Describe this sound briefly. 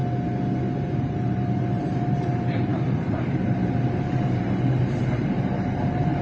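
SRT Red Line electric commuter train running, heard from on board.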